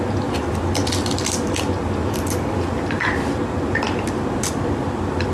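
Crab shell being cracked and picked apart by hand: an irregular scatter of small sharp cracks and clicks, the sharpest about three seconds in.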